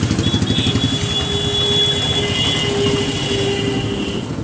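Motorcycle engine running at low revs in traffic, with a fast, even low pulsing. A steady high-pitched tone comes in about a second in and holds for roughly three seconds before cutting off near the end.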